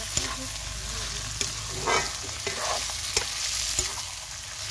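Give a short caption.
Duck meat sizzling as it dry-fries in a black wok, stirred with a metal ladle that scrapes and clicks against the pan now and then.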